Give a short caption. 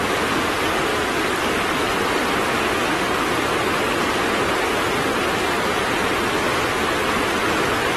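Azusa River, a clear mountain river, flowing steadily over a gravel bed, giving an even rushing of water with no changes.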